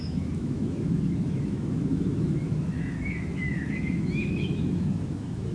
Ditchling Common, Hassocks, UK - Lazing in a park on a summers day
Recorded while eating a picnic. People, dogs, insects and planes pass by.
South East England, England, United Kingdom, 31 May, 12:55